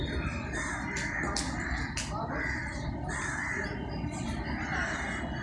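Crows cawing repeatedly, a harsh call every half second to second, over a steady low background rumble. A few short sharp clicks come about one and a half seconds in.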